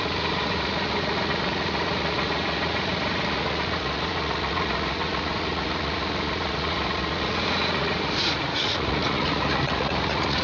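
Steady machine hum, an engine or electric motor running at a constant speed. A few short clicks and knocks come in near the end.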